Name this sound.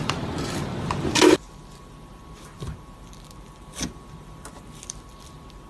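cracking, slime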